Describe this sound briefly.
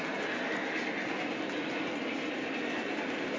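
Model freight cars rolling along the track: a steady rolling noise of small metal wheels on rail, with light clicking over the rail joints.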